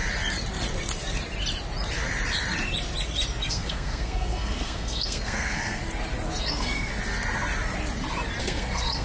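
Small birds chirping with short rising calls, repeated every second or so, over a steady low rumble. A few short rasping sounds come and go between the calls.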